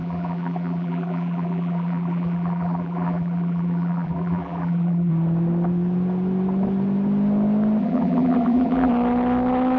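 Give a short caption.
Honda S2000 four-cylinder engine with a Mugen exhaust under way: the note holds steady.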